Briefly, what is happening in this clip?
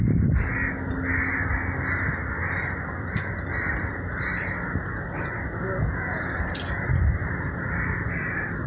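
Crows cawing against outdoor garden ambience, with a steady high-pitched whine throughout.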